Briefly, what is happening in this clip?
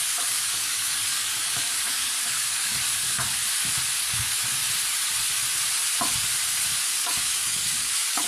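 Diced potatoes and root vegetables sizzling steadily in a hot roasting pan while a wooden spoon stirs them, with scattered knocks of the spoon against the pan.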